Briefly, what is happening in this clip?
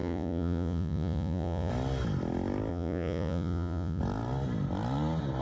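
A vehicle engine revving hard.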